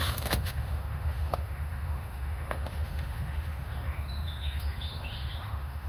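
Several sharp knocks of a machete on a leaf-covered wooden board in the first second, with single knocks later, then a short run of high bird chirps about four seconds in, over a steady low outdoor rumble.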